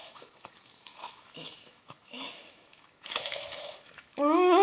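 Thick slime being squeezed and stretched by hand, giving soft, scattered crackling and popping, with a denser run of crackles about three seconds in. Near the end a drawn-out vocal sound, held and then falling in pitch, is the loudest thing.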